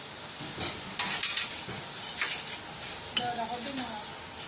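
Steel fittings and tools clinking against a diesel injection pump on a test bench as parts are handled and fitted: several sharp metal clinks, spaced irregularly.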